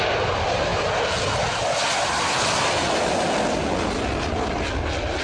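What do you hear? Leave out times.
McDonnell Douglas F-15 Eagle taking off on afterburner, its twin jet engines making a loud, steady rushing noise.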